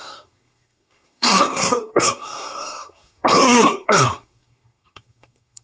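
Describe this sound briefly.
A person coughing and clearing their throat close to the microphone.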